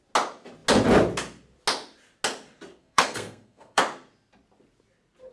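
A series of about seven sharp, loud hand claps, spaced unevenly about half a second to a second apart, with a heavier, longer smack about half a second in.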